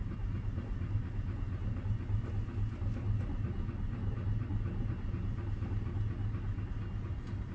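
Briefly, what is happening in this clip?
Miele Softronic W3523 washing machine, overloaded with a winter blanket, running its drum: a steady low hum.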